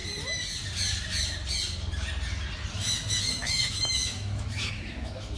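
A flock of parrots, sun conures among them, squawking and screeching over one another in harsh, high calls that swell in repeated bursts.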